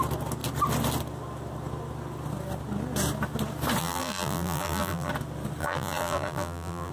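Floor jack being worked under a Chevelle's front lower control arm, raising it to compress the coil spring into its pocket without a spring compressor. There are a few clicks near the start, then several uneven bursts of mechanical clanking.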